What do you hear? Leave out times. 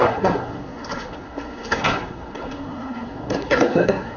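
Kitchen bowls and utensils being handled, clinking and clattering in a handful of separate knocks.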